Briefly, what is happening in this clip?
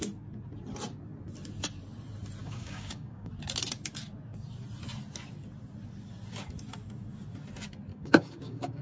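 Close handling sounds of a motherboard and its metal heatsink covers: scattered clicks, taps and short rustles.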